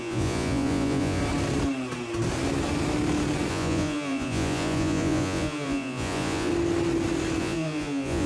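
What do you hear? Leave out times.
Yamaha Yaz two-stroke single-cylinder engine revved in a string of quick throttle blips.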